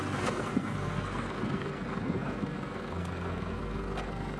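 Off-road 4x4's engine running at idle, heard from inside the cab, its note changing about two and a half seconds in as the driver works the gear lever to set off.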